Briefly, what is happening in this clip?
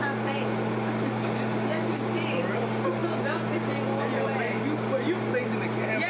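A steady low hum under indistinct voices that carry on throughout.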